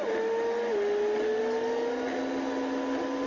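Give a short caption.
Double-decker bus driving on an expressway, its engine and drivetrain drone sped up eightfold into a high, steady whirring hum. The pitch rises and falls slowly and jumps abruptly a few times.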